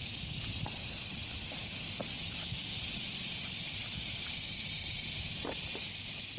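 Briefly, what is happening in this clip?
Steady high hiss with scattered light crinkles and taps from plastic wrap being handled.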